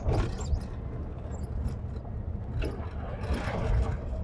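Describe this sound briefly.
Open-top Maruti Gypsy safari jeep driving along a rough dirt forest track: a steady low engine and road rumble with knocks and rattles from the body as it goes over bumps.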